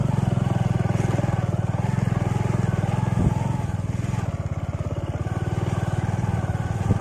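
Motorcycle engine running steadily while riding a muddy track, with two sharp knocks, one about three and a half seconds in and one near the end.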